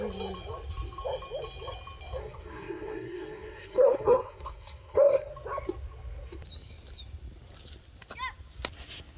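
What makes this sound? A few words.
spoon on pan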